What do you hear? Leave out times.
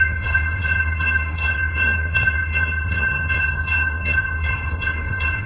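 Railroad grade-crossing warning bell ringing in a steady, even rhythm while the crossing signals are active.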